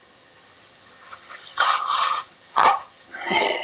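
Waxed nylon thread drawn through the stitching holes of a leather sheath during hand saddle-stitching. Three short pulls come after about two seconds of quiet, the middle one the sharpest and loudest.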